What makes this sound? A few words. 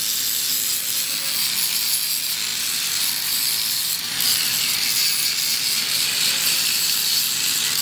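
angle grinder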